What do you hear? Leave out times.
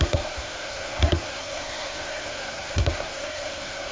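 Computer mouse clicking on keys of an on-screen calculator emulator.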